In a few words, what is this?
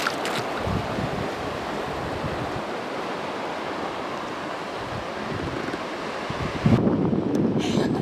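swimmer splashing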